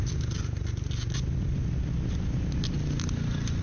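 Steady low rumble of passing road traffic, with a run of short metal scrapes and clicks about a second in and again near three seconds as parts at a motorcycle's rear wheel and disc brake are handled.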